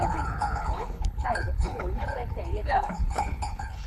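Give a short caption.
A pen of sheep and goats with their young lambs and kids bleating, several calls overlapping.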